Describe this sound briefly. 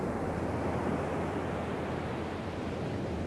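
Ocean surf.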